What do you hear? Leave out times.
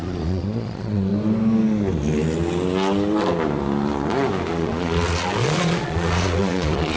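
Rally car engines on a street stage.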